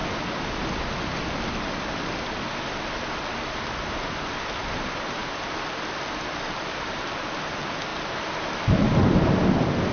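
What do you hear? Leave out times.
Steady heavy rain with thunder.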